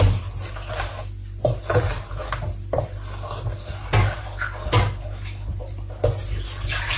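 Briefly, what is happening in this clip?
Wooden spoon stirring thick strawberry jam in a stainless steel pot, with irregular knocks and clinks against the pot over a steady low hum.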